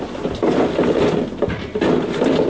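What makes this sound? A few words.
plastic balls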